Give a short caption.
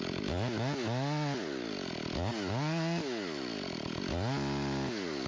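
Stihl MS 500i chainsaw running, its throttle opened and let off again and again, so the engine pitch climbs and falls about a dozen times, with steadier stretches of running between.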